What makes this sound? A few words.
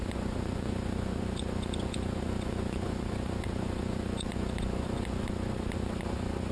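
magazine loading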